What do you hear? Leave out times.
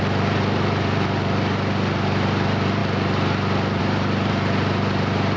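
A Honda GCV170 push mower engine, test-run after a fresh oil change.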